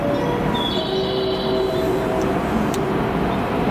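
Freight train approaching along the tracks: a steady rail rumble with a few faint steady whining tones over it, a higher one appearing about a second in and fading a second later.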